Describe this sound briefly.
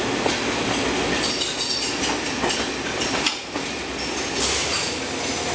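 X 2800 diesel railcar running along the track, heard from an open window.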